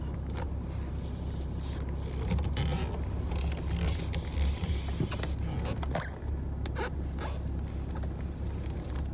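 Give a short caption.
BMW being driven, heard from inside the cabin: a steady low engine and road drone, with a few light knocks.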